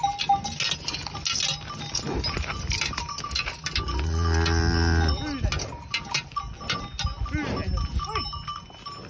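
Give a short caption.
Cowbells clanking irregularly as the cows move about.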